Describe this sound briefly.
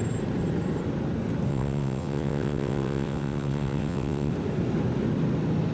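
Motorcycle engine running steadily while riding in slow city traffic, heard from on the bike, with the hum of surrounding traffic and rushing air.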